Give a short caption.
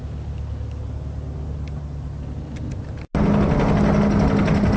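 A single-engine piston airplane's engine running steadily at low power on the ground.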